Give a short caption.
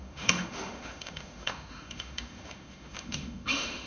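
A hard Morphe eyeshadow palette being handled and opened: scattered clicks and taps.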